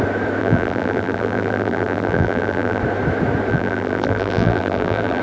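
Steady low electrical hum, with a few soft low thumps and a faint click about three and a half seconds in.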